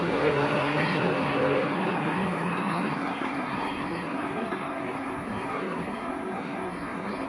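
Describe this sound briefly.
EH200 electric locomotive and tank wagons running during shunting.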